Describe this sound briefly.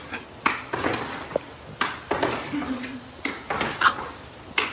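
A dog leaping and bouncing about.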